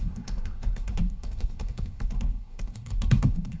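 Typing on a computer keyboard: a quick, faint run of key clicks, with a brief pause about two and a half seconds in.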